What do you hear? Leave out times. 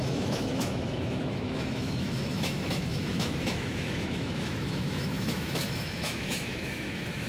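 Freight train passing at close range.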